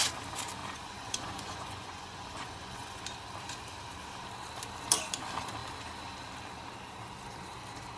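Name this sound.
chopsticks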